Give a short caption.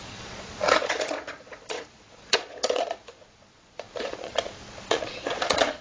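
Small plastic blocks clattering and knocking against a plastic toy bucket as it is handled and tipped out, in irregular clusters of quick knocks.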